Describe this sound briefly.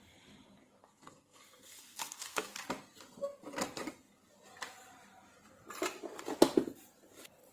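Handling noise from a TV main circuit board being moved about and turned over on a crinkly foil-like sheet: rustling and clicking in a few short bursts.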